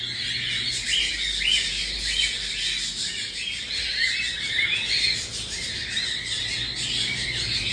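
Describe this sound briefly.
Cockatiel chicks calling.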